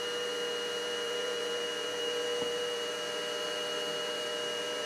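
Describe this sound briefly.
Shark handheld vacuum cleaner running inside a switched-on microwave oven: a steady, high-pitched motor whine over the oven's hum.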